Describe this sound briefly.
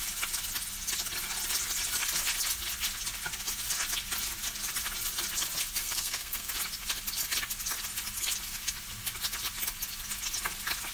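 Sliced bacon sizzling and crackling in its fat in a nonstick frying pan, with the light taps and scrapes of wooden chopsticks turning the pieces.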